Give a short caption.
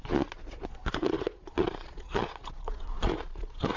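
Close-miked biting and chewing of chunks of ice: a dense run of crisp crunches, squeaky and crunchy, one after another without pause.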